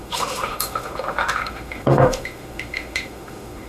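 Freshly brewed coffee poured from a glass carafe into a glass of ice, a short splashing pour, then the carafe set down on the counter with a knock about two seconds in.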